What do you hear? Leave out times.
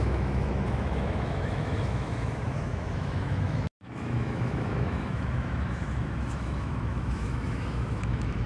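Road traffic from a nearby street: a steady low rumble that swells as vehicles pass.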